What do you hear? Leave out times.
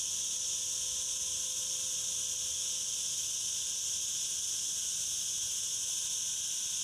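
Insects singing in a steady, unbroken high-pitched chorus.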